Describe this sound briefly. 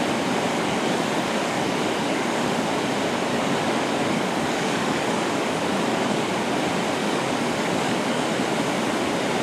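Brown floodwater of the Finley River pouring over the mill dam and rushing past: a loud, steady, unbroken rush of churning water.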